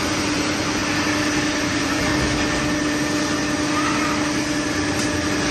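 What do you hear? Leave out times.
Steady hum of a robot-tended CNC machining cell running, as an articulated handling robot arm moves between machines.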